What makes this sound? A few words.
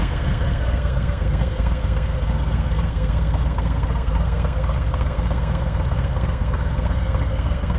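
motorcycle engine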